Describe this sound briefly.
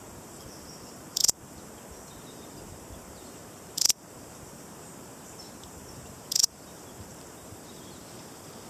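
Balearic saddle bush-cricket (Parasteropleurus balearicus) stridulating.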